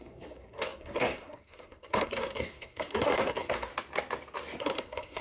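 Back cover of a Lenovo ThinkCentre M820z all-in-one computer being pressed onto the case, its tabs snapping into their slots: a string of sharp clicks and knocks. The loudest comes about a second in, with a dense run of clicks between about two and four seconds in.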